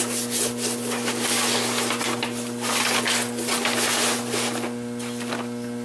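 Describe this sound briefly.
Repeated rubbing strokes of a dauber brush over veg-tan leather, working neatsfoot oil into the finish.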